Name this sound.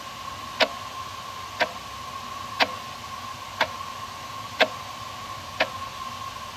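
clock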